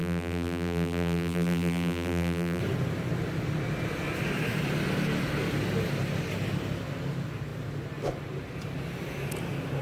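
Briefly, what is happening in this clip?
Steady low rumble of motor vehicle traffic.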